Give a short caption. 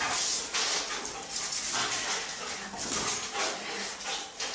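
A dog barking and whining in repeated short bursts.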